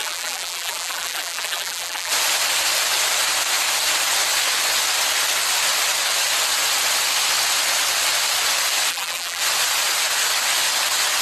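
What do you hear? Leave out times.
Heavy falling water splashing onto wet rock: a steady, even hiss with no breaks.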